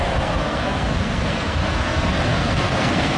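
Ocean surf breaking and washing through the shallows, with wind buffeting the microphone in a steady low rumble.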